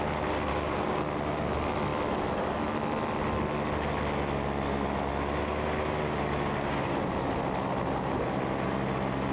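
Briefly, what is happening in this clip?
Paramotor's Nitro 200 two-stroke engine and propeller running steadily in flight, loud and close.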